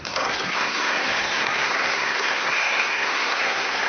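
Theatre audience applauding, setting in about a third of a second in and holding steady, with a brief high whistle about three seconds in.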